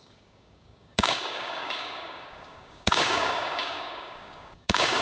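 Three sharp reports from a Zeus big-bore air rifle with a 58-calibre barrel, firing a 24-gauge shotgun shell. They come about two seconds apart, and each trails off in a long echo.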